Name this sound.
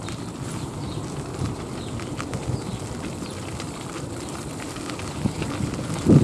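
wind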